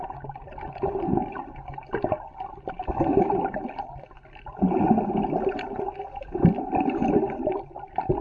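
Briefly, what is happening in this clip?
Muffled water sloshing and gurgling picked up by a DJI Osmo Action camera's microphone held underwater.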